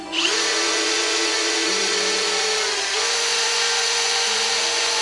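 An electric drill runs steadily as its bit bores into the end of a bench grinder's spinning steel axle, with both motors going at once. The drill starts just under half a second in, and its pitch dips briefly about three seconds in, then recovers.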